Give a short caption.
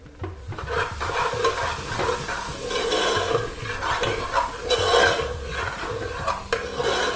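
A metal spoon stirs and scrapes chopped tomatoes through a sizzling onion-and-spice masala in a metal pot.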